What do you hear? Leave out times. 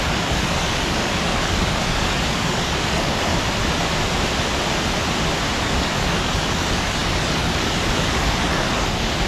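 Minoh Falls, a tall waterfall, pouring into its plunge pool: a steady, even rush of falling water.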